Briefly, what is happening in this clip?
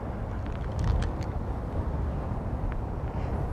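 Steady low outdoor rumble of background noise.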